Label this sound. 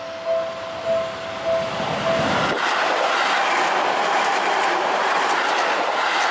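train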